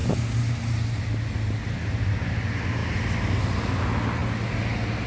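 Road traffic noise with a steady low engine hum from a vehicle running nearby.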